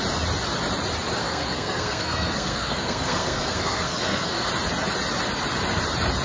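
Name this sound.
waterfall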